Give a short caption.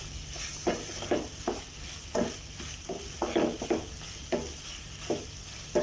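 A spatula scraping and knocking against the pan in irregular strokes as chicken pieces in thick pepper masala are stirred, over a steady sizzle of the chicken frying.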